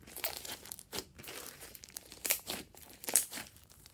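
Hands squishing, poking and pressing a large mound of slime mixed with small beads: irregular sticky crackles and pops, a few a second, the loudest near the middle and about three and a half seconds in.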